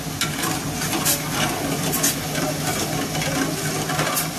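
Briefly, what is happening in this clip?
Metal ladle stirring coconut milk in a stainless steel saucepan, with scattered light clinks and scrapes of the ladle against the pot over a steady low hum.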